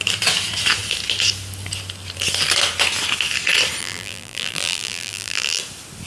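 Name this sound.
book pages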